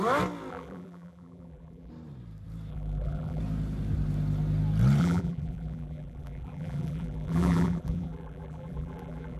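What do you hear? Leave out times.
Lamborghini Huracán Performante's V10 revved hard again and again: about nine sharp rising-and-falling revs in two groups.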